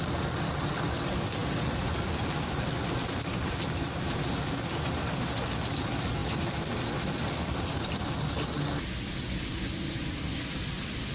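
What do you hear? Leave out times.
Flour-coated chicken pieces deep-frying in a wok of hot oil, a steady sizzle with crackle.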